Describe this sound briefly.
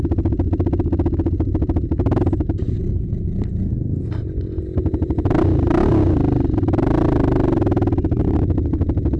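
Yamaha Raptor 660 ATV's single-cylinder four-stroke engine running under throttle, revving up and easing off several times, heard from a camera mounted on the quad, with rattling from the ride.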